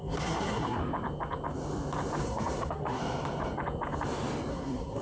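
Acrylic paint pen nib working on sketchbook paper: a faint, irregular run of small clicks and ticks as the white paint is put down.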